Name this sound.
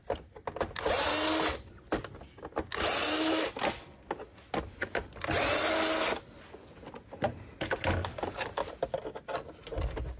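electric screwdriver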